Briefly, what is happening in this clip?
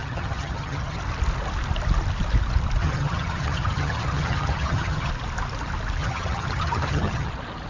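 Shallow, fast-running river rushing and rippling steadily over a submerged branch.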